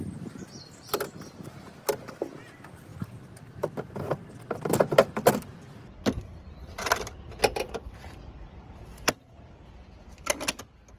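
Aluminium motorcycle side case being handled: a series of sharp clicks and clacks from its metal latches and mounting hardware, with a dense run of rattling knocks about halfway through.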